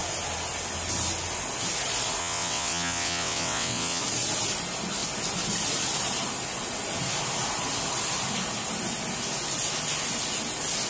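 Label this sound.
water tap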